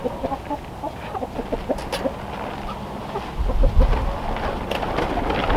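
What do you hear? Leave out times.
Domestic hen clucking in short, scattered notes.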